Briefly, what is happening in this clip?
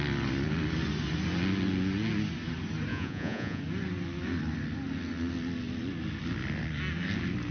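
Motocross dirt bike engines racing on the track, their pitch rising and falling over and over as the riders open and close the throttle through the course.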